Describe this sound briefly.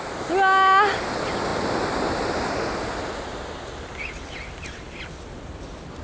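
Small waves breaking and washing up a sandy beach.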